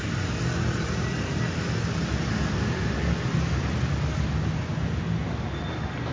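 Road traffic passing on a busy street: a steady, continuous low rumble of motor vehicles.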